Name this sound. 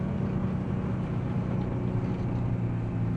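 utility vehicle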